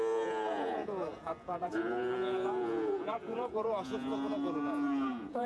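Young bulls mooing: three long moos, each a second or more, spaced about a second apart, each dropping in pitch as it ends.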